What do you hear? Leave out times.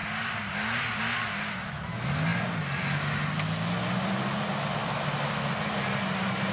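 Off-road vehicle's engine revving: the revs swing up and down a few times.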